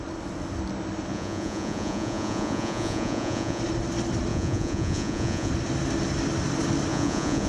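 EU07 electric locomotive pulling a passenger train away from a standstill, a steady electric hum with a few changing tones over rolling noise. It grows steadily louder as the train draws near.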